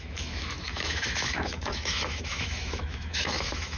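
Paper banknotes and the binder's clear plastic sleeve pages being handled: light rustling broken by several sharp clicks and taps.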